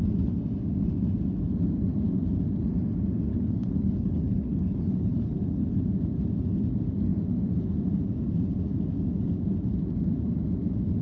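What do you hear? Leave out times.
Jet airliner cabin noise during takeoff.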